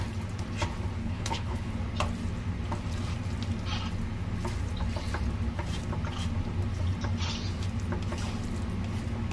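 Silicone spatula stirring and scraping a thick, wet mixture of grated radish and rice flour around a nonstick pan as it cooks into a dough, giving many short, irregular scrapes and clicks over a steady low hum.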